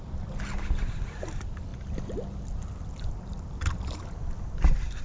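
Rumbling handling noise on a body-worn camera's microphone as a forearm brushes against it, with a few short knocks, the loudest near the end.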